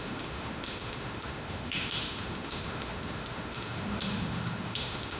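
Water dripping in the rain: scattered sharp taps at irregular intervals, a few a second, over a soft steady hiss.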